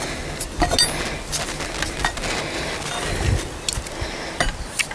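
A few light metallic clinks from a thick steel plate and eye bolt being handled and fitted against a tree branch: one sharp click about a second in and a couple more near the end.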